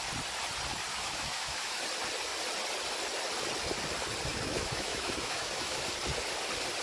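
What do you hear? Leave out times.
Waterfall rushing steadily, falling water spraying down a rock face.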